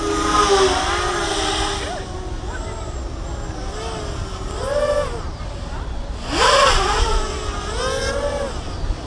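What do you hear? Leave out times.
Small quadcopter's electric motors and propellers whining in the air.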